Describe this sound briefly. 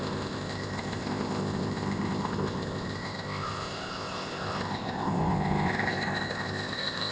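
Sound-fitted (DCC) model British diesel locomotive running, its onboard speaker playing a steady diesel engine sound that grows louder as the train approaches, with wheel and rail noise rising alongside.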